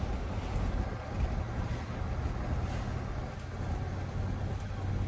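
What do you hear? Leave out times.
Car engine and tyre noise heard from inside a moving car: a steady low hum whose pitch drifts a little as the speed changes, over continuous road rumble.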